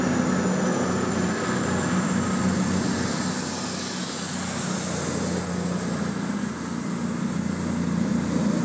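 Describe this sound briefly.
Voyager diesel multiple unit running on the line.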